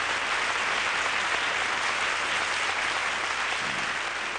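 Audience applauding, a steady sound of many hands clapping that starts to thin out near the end.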